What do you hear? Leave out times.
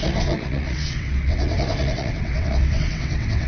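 Wax crayon rubbing back and forth on paper in quick, continuous coloring strokes: a steady, scratchy rasp.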